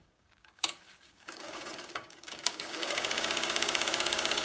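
Domestic electric sewing machine starting to stitch about two and a half seconds in and then running at a steady speed, its needle giving a rapid, even rhythm as it sews a tuck in a strip of fabric. A single sharp click comes a little over half a second in, before the machine starts.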